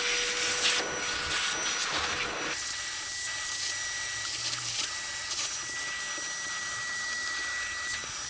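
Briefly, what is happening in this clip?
Vacuum cleaner switched on and running steadily, its nozzle sucking coffee grounds out of an espresso grinder's dosing chute.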